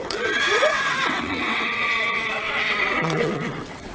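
A horse whinnying: one long call lasting about three seconds that falls slightly in pitch toward the end.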